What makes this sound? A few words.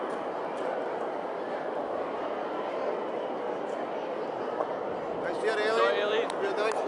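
curling stone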